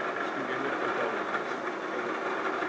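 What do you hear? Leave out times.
Vertical milling machine running, its rose cutter taking a facing cut across a metal block: a steady machine hum.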